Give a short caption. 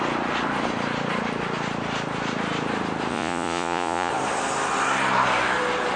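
A train running along the rails.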